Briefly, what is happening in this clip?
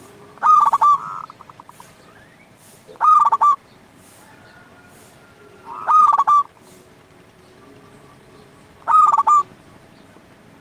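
Zebra dove (perkutut) singing.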